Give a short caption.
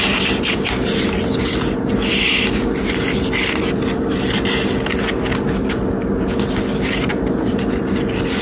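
Thick paper pages of a small handmade book being turned and handled, giving soft, scattered rustles and light taps, over a faint steady hum.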